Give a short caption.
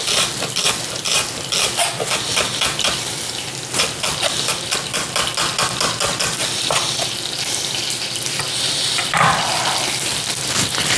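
Chef's knife finely dicing an onion on an end-grain wooden chopping board.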